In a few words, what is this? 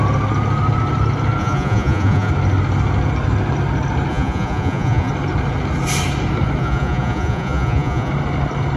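siren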